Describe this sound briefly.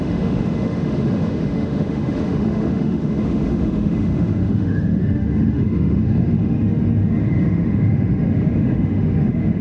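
Boeing 737-800's CFM56 jet engines heard inside the cabin over a steady low rumble.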